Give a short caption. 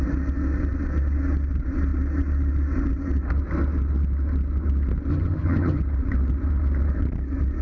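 Wind buffeting the microphone of a bike-mounted GoPro on a fast road-bike descent, with road noise from the bike: a loud, steady, deep rumble without breaks.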